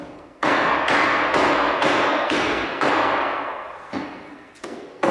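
Hammer blows on the timber of a wooden boat under construction, about two sharp strikes a second with a short pause near the middle, each one echoing on after the hit.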